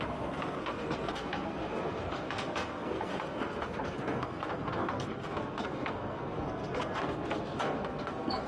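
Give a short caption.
Narrow-gauge train running, a steady rumble with many sharp, irregular clicks from the wheels on the track.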